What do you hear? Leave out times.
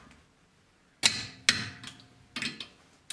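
Socket wrench with a 19 mm socket working the lug nuts of a wheel spacer: sharp metal clicks and clinks as the socket goes onto and turns the nuts.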